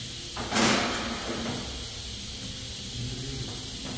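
A single sharp clank with a short ring-out, from a tool being handled off-camera, over a steady background hiss.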